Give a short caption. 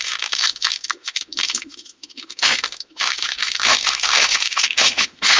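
Foil trading-card pack wrapper being torn open and crinkled by hand, in irregular crackling bursts with short pauses.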